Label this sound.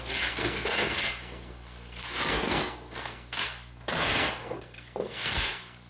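handling noise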